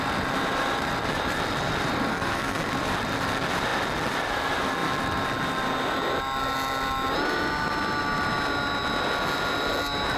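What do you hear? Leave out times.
Brushless electric motor and propeller of a Bixler 2 RC foam plane, heard from its onboard camera: a steady whine over rushing air, shifting in pitch a few times as the throttle changes.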